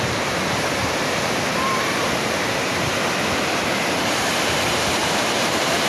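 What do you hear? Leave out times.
Water rushing steadily down a sloped concrete weir spillway, an even, unbroken rush that grows gradually a little louder.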